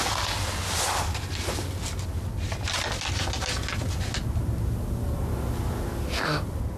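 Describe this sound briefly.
Sparse small clicks and rustles over a low hum.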